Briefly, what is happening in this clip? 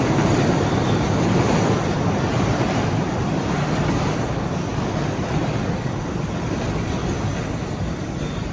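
Budd Company 2600-series CTA rapid-transit train pulling into a station.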